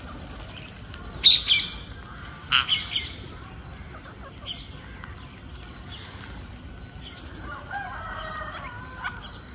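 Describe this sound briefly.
Rose-ringed parakeets at a feeding spot.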